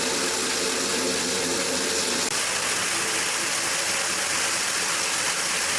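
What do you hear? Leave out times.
HMC 500 electric core drill running under load.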